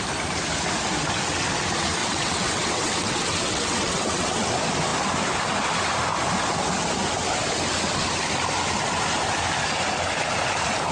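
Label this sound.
river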